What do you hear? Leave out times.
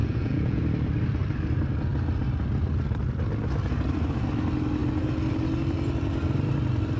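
Dirt bike engine, close to the microphone, revving up and easing off over and over as the bike climbs a steep, rough dirt trail under load.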